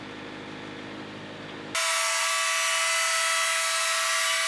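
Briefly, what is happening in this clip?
Wood-Mizer portable band sawmill cutting through a timber.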